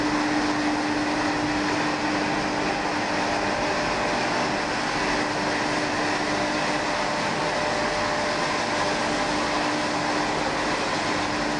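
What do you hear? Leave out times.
Sawdust dryer plant machinery running.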